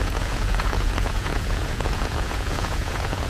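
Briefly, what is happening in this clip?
Steady rain falling: an even hiss of rain with many small drops ticking close by, over a steady low rumble.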